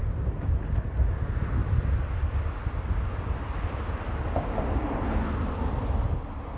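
Wind buffeting the microphone in gusts, under a broad rushing noise that swells through the middle and eases off near the end.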